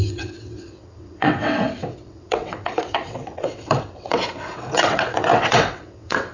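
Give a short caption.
Hands rummaging in a round lidded storage box: light knocks, clicks and rustles as the lid is handled and small tubes of lip balm are picked out.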